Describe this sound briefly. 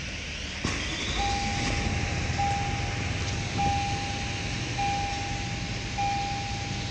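Toyota Land Cruiser dashboard warning chime: one single-pitched chime.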